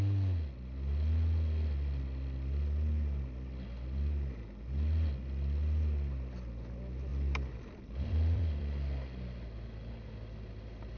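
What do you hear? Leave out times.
Single-seater racing car engine at low revs in the pit lane, the revs rising and falling in repeated surges while the car creeps along. It settles to a steady idle while the car sits stationary.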